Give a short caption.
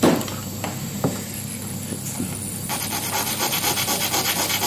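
Watchmaker's screwdriver tip rubbed in rapid short strokes against a handheld India oilstone, a scratchy rasping in two bouts while the blade tip is dressed flat. A few light clicks and taps come between and after the bouts.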